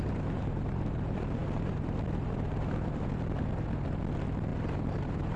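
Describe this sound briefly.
Harley-Davidson Road Glide Ultra's V-twin engine running steadily at cruising speed, with wind and road noise, heard from the rider's position.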